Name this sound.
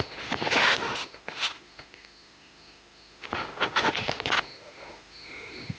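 cricket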